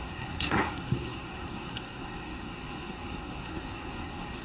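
Pencil handling as the artist swaps to a mechanical pencil: a sharp tap a little under a second in and a fainter one just after, then faint room hiss.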